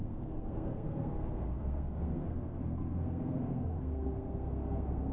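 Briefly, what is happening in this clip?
Mitsubishi Fuso Aero Star city bus's six-cylinder diesel engine running under way.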